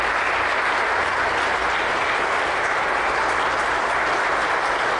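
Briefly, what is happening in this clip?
Audience applauding in a large, reverberant cathedral.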